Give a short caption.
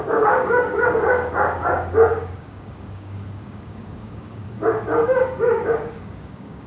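A dog barking off and on in about six short bouts, each a quick run of barks.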